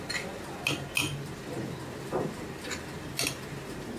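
A metal measuring spoon clinking lightly against a stainless-steel mesh sieve as spoonfuls of flour are tipped in: a few sharp clicks, two close together about a second in and one more past the middle.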